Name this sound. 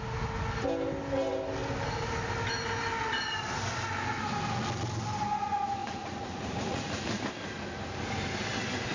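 freight train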